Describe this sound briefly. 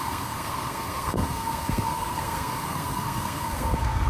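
Ride-along audio from a moving bicycle: a low hiss with a steady high hum.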